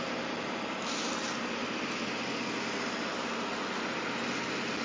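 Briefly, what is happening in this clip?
Steady engine noise.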